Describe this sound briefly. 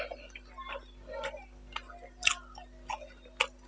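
Close-up eating sounds: irregular wet clicks and smacks of chewing, along with fingers pulling apart curried boal fish and squishing rice on a banana leaf.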